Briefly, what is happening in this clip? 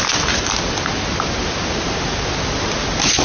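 Thin plastic comic bags crinkling and rustling as bagged comics are flipped through and lifted one by one, in a few short, faint spells.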